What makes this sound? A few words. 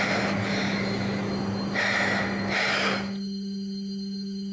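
breathing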